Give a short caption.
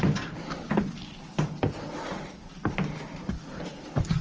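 Footsteps climbing the wooden stair treads of a steel fire tower.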